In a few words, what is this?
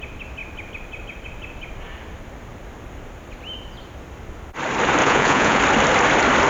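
stream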